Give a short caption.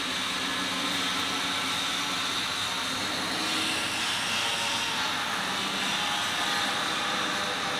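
CO2 laser cutting machine's exhaust fan and air-assist blower running, a steady rushing noise.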